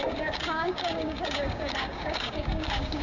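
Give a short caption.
A person speaking.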